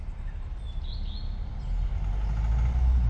all the mornings of the ... - jun 23 2013 sunday 08:41